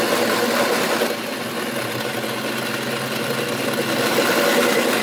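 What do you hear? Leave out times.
Metal lathe running, its tool cutting a screw thread along a steel bar.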